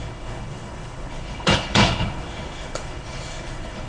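Two sharp metal clicks about a quarter second apart, then a fainter one, as steel locking forceps are handled and unclamped to release a used cleaning patch.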